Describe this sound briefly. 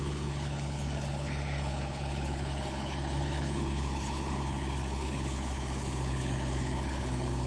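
Diesel engines of a semi tractor and a truck-mounted forklift running at idle while the forklift unloads the flatbed.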